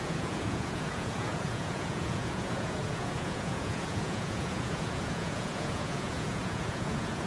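Large waterfall in full flow: a steady, loud rush of water pouring down onto rocks.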